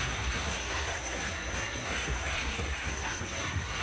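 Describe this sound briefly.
Passenger train running on the track.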